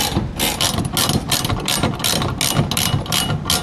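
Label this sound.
ratchet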